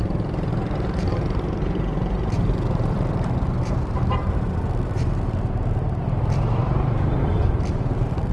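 Motorcycle engine running steadily while riding, mixed with wind and road noise, with a few faint sharp ticks.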